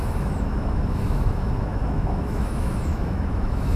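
Steady low outdoor rumble with no engine running, with two faint high falling chirps, one just after the start and one near three seconds in.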